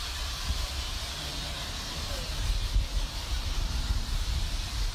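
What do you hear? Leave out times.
Pressure washer lance spraying water onto a foam-covered car: a steady hiss of spray with a low rumble underneath.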